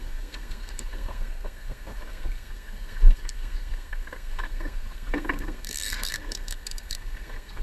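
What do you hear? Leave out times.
Spinning reel on a salmon rod being wound in, its gears ticking. A low rumble runs under it, and a short rushing burst comes now and then.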